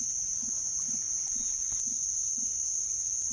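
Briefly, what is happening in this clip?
A steady, high-pitched insect chorus that does not let up, with a few faint bird chirps scattered through.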